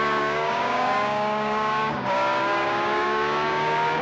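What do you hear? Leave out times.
Ligier Matra Formula One car's V12 engine heard onboard at full throttle, pitch climbing through the revs.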